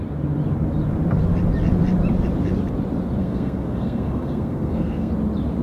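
Sparrows chirping in quick, scattered high notes over a steady low hum that grows a little louder and higher in the first couple of seconds.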